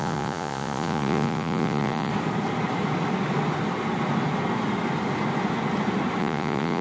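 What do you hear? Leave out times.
Cessna 172B's six-cylinder Continental O-300 engine running at low power during the landing roll, heard from inside the cockpit.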